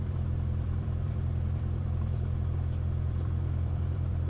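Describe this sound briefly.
Single-engine light aircraft's piston engine and propeller running at low power on the ground, heard from inside the cockpit.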